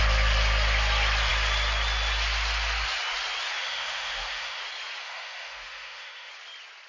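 The closing low note of an Oriente HO-38 upright bass held and then stopped short about three seconds in. Under and after it, the backing track's final hissy chord fades slowly away and cuts off at the end.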